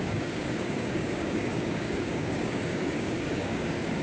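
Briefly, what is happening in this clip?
Fast-flowing rocky stream rushing over boulders and small cascades: a steady, even rush of water.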